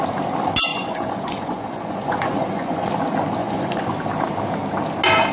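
Tamarind gravy bubbling at a steady boil in an aluminium pot as sautéed brinjal pieces are slid in from a plate. There is a sharp clink about a second in and another louder clank near the end.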